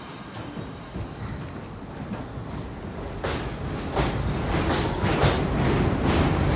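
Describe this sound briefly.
R62A subway train pulling out of the station and picking up speed: a low rumble that grows steadily louder.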